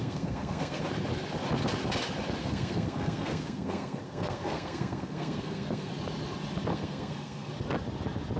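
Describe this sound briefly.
Passenger train running at speed, heard at an open coach door: a steady rumble of wheels on the rails, with constant rattling clatter.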